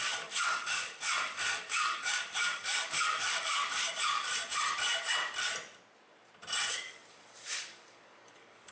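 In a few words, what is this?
hacksaw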